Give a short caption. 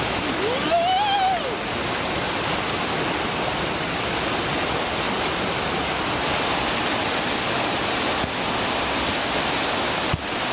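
Fast-flowing, swollen stream rushing over rocks in a loud, steady wash of water noise.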